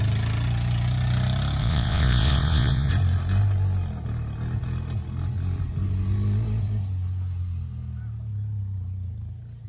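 Engine of a small off-road vehicle driving away under throttle, loudest at first and fading steadily as it moves off into the distance over the last few seconds.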